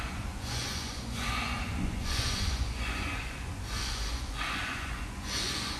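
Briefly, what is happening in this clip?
A man breathing deeply in and out through the nose.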